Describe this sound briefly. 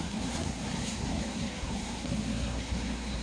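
A young kitten, under nine weeks old, purring faintly as a steady low rumble close to the microphone.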